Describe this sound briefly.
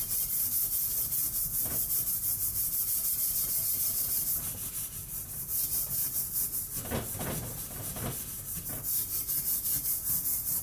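The blackened outside of a metal cooking pan being scrubbed by hand with a cleaning paste, in quick, regular back-and-forth rasping strokes to scour off burnt-on black.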